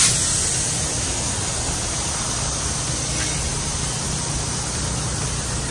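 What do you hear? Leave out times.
Workshop background noise.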